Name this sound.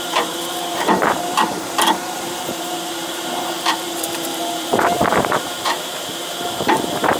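ambient noise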